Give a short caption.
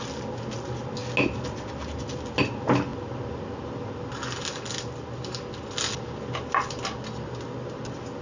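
A wooden spoon and wire whisk knocking and scraping against a ceramic mixing bowl while egg and rice are stirred, with about half a dozen sharp clinks spread out over a low steady hum.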